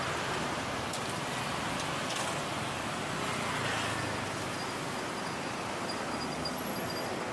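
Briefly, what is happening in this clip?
Road traffic passing on a bridge.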